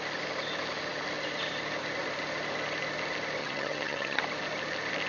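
Steady hum and hiss of an old mono camcorder recording, with fixed tones that do not change, and two faint clicks near the end.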